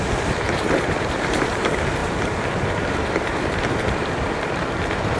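Strong wind buffeting the microphone during a bicycle ride: a steady rushing noise with a few faint clicks.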